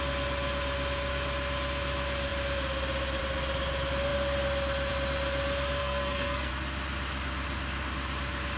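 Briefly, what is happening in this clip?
Woodland Mills HM130 portable bandsaw mill running steadily: its gas engine gives a low drone.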